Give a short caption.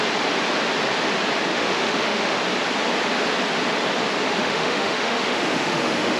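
A flood-swollen river rushing over rocky rapids: a loud, steady rush of water with no change through the stretch.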